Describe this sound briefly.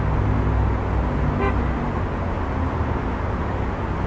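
Road traffic: car engines running steadily as vehicles pass.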